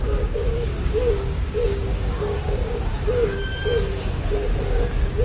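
A bird giving a steady series of short, low hooting calls, about two a second, each rising and then falling in pitch. A few faint, higher chirps come in a little past halfway.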